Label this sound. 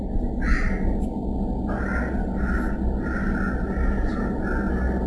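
pencil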